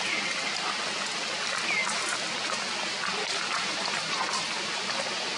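Outdoor ambience: a steady hiss with several short, falling high chirps and a few sharp clicks scattered through it.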